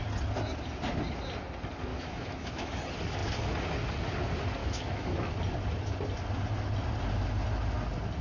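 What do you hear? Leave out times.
Nissan Diesel dump truck's diesel engine running steadily as gypsum rock slides and clatters out of the raised tipper bed, with scattered knocks of falling stones.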